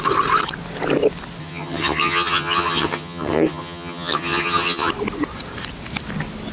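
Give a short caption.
Close-up mouth sounds of drinking juice from the beak of a bird-shaped glass: slurps, gulps and lip smacks in several short bursts, with a couple of sharp clicks.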